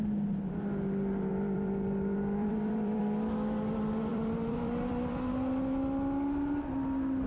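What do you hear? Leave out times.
Legend race car's Yamaha four-cylinder motorcycle engine at racing speed on a dirt oval, heard loud from inside the cockpit.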